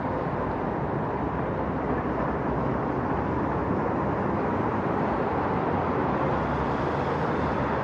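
Steady urban ambience: an even rumble of traffic with no distinct events, cutting off suddenly at the very end.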